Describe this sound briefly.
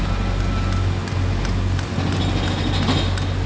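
A boom lift's engine running steadily with a low drone.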